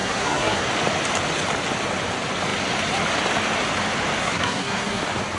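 Fast tidal current of the Kanmon Strait churning into whitecaps: a steady wash of moving water.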